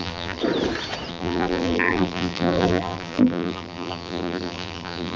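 French bulldog puppies growling and scuffling in play, in several rough bursts, with a short squeak about one and a half seconds in. A sharp tap a little past halfway is the loudest sound.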